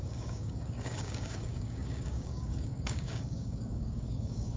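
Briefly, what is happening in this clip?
Rustling of bean vines and leaves with a few sharp snaps, as pole bean pods are picked by hand, over a low steady rumble.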